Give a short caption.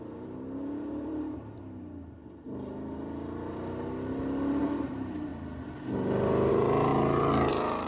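Ford Mustang GT 5.0 V8 with an MBRP cat-back exhaust making several low-rev drive-bys cut one after another. Each pass swells as the car nears, with the exhaust note shifting in pitch, and some end in an abrupt cut.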